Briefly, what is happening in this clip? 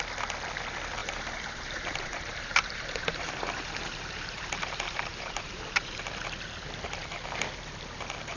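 Small brook babbling over rocks, a steady rush of running water.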